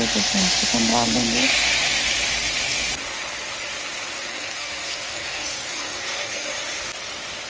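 Raw chicken strips sizzling in hot oil in a non-stick frying pan. The sizzle is loud for about the first three seconds, then drops suddenly to a softer, steady sizzle.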